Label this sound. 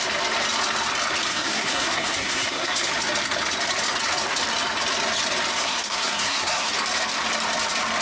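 dehusking machine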